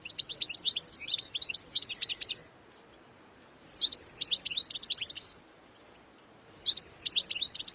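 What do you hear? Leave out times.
European goldfinch singing.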